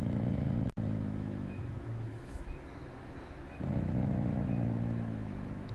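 Dog groaning: two long, low, drawn-out groans, the second starting about three and a half seconds in.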